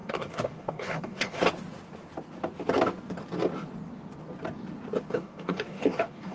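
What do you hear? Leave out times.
Hard plastic car interior trim pieces being handled and pushed into place against carpet and metal: irregular clicks, knocks and scrapes, over a faint steady low hum.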